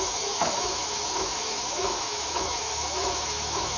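Airless paint sprayer gun spraying paint at 2000 psi through a wide 515 tip, a steady loud hiss. A low hum joins about three seconds in.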